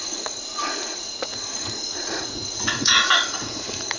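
Crickets or other night insects trilling steadily at a high pitch. There are a few faint clicks, and a brief louder sound about three seconds in.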